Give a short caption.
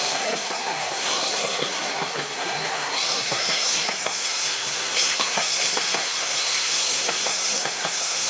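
JR Freight container wagons rolling past close by: a continuous clatter of wheels over rail joints, with a high wheel squeal that comes and goes.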